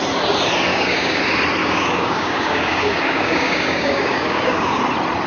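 Steady rushing noise of passing motor traffic, with a hiss that sweeps down in pitch about half a second in as a vehicle goes by.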